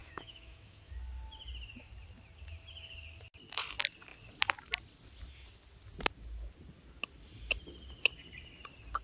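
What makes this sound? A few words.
vehicle engine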